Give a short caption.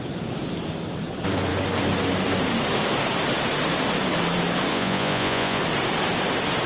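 Steady rush of churning white water in a tidal harbour outflow.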